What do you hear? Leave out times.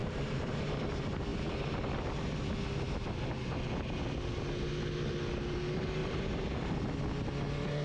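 BMW S1000-series inline-four motorcycle engine running on the move, its pitch rising and falling over and over with throttle and gear changes. Wind noise rushes steadily over the microphone.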